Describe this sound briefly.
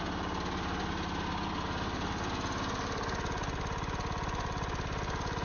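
Honda Harmony 1011 riding mower's engine running steadily. It is burning off oil from an overfilled crankcase, with oil still in the cylinder, and blowing smoke.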